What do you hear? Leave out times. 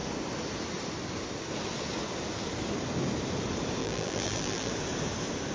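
Rough sea surf breaking and washing over rocks: a continuous rushing noise that swells louder and eases off again as sets of waves come in.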